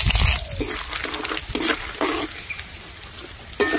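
Peanuts frying in hot oil in a metal kadai: loud sizzling that dies down about half a second in, then quieter frying with a few sharp clicks of a metal spoon stirring against the pan.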